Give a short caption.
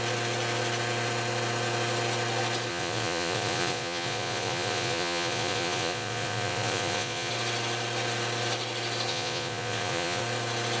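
Belt-driven wood lathe running steadily, its electric motor humming, while a hand-held turning tool cuts into the spinning wood blank.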